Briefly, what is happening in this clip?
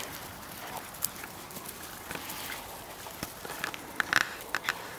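Puppies scampering and playing on grass.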